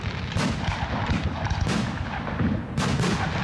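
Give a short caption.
Aerial firework shells bursting in a steady barrage.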